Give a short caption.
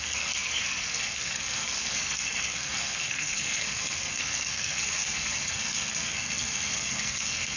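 Water steadily trickling and splashing into a koi pond, an even, unbroken splashing hiss, with a few brief high chirps over it.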